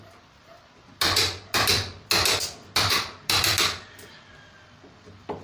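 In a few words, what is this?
chisel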